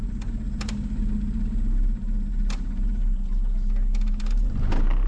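Small outboard motor on a johnboat running steadily with the boat under way, with a few light knocks. About four and a half seconds in, the engine note shifts.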